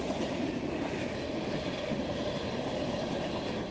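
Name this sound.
freight train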